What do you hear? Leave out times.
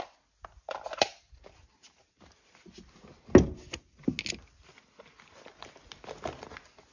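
Handling noise from a pocket knife and other small items being picked out of a wooden tray and the knife clipped into a trouser pocket.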